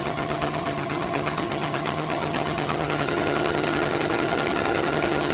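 CNY E900 computerized embroidery machine stitching a design into hooped fabric: a steady motor whir with fast, even needle strokes, its whine stepping up slightly in pitch about two and a half seconds in.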